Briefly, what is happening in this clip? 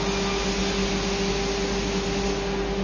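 Umaboy UEB42 automatic edge banding machine running: a steady motor hum with two stretches of hissing and scattered clicks.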